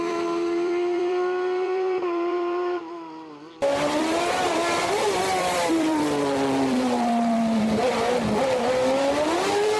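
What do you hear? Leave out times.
Hill-climb race car engines at full throttle, pitch rising and dropping repeatedly through gear changes and corners.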